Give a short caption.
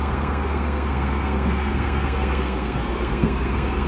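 Small crawler bulldozer's diesel engine running steadily, a low, even drone.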